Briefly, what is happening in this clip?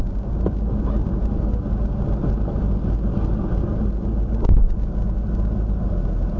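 Low, steady engine and cabin rumble heard through a dash camera.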